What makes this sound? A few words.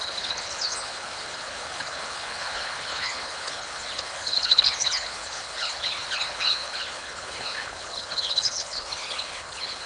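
bird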